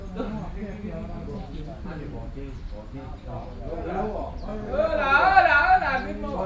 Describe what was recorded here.
Riverside Park, A group of people to chat, Hot weather, Traffic Sound